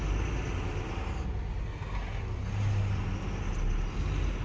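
Truck's diesel engine running steadily at cruising speed, with road and tyre noise, heard from inside the cab as a loud, continuous low rumble.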